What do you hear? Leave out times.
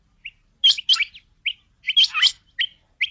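Rain quail calling over and over.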